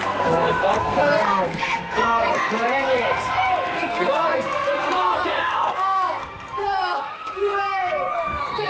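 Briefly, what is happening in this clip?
Spectators in the stands shouting and yelling, many excited voices overlapping as a player makes a long run at a youth football game.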